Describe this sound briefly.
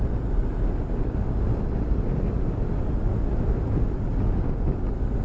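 Motorcycle engine running steadily at road speed, a low hum under the rush of wind and road noise.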